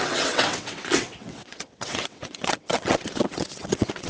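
A large cardboard shipping box being handled: rustling and crackling for the first second or so, then a run of irregular light knocks and taps.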